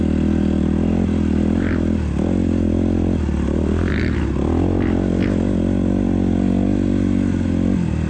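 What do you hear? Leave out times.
Dirt bike engine ridden on a muddy trail, revving up and falling back again and again as the throttle is worked.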